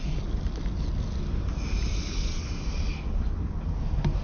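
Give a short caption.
Black-and-white cat purring while it is stroked, a low steady rumble close to the microphone.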